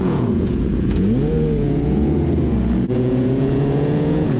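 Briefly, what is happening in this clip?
Suzuki GSX-R1000 sport bike's inline-four engine pulling away and accelerating.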